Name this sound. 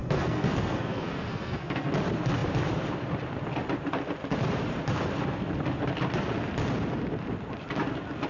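fireworks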